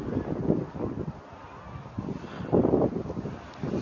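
Wind buffeting the microphone outdoors: an irregular low rumble that rises and falls in gusts.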